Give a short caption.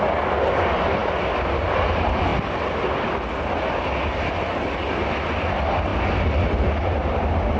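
Boeing 737-400's CFM56 turbofan engines running at low thrust while taxiing: a steady jet whine and rush.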